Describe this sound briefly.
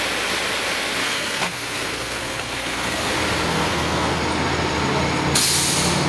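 A truck's diesel engine running steadily on a concrete-pour site.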